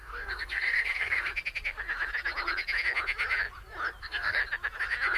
Entrelacs, France - La mare aux grenouilles.
Dans la forêt domaniale de la Deysse près d'Albens, les grenouilles en folie. Enregistreur Teac Tascam DAP1, extrait d'un CDR gravé en 2003.
France métropolitaine, France, 3 April 2003, 10:30